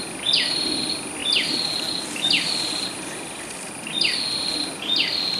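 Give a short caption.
Outdoor ambience: a steady high-pitched insect drone.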